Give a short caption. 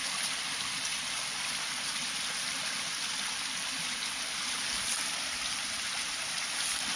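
Small stream trickling and gurgling steadily over a shallow muddy bed.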